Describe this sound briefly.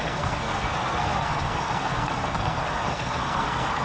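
Miniature railway locomotive whistles.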